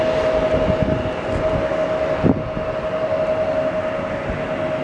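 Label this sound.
tornado siren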